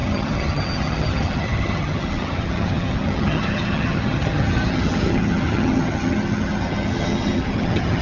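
Sydney's vintage electric suburban train running away along the track, a steady low rumble of wheels and running gear with a faint hum.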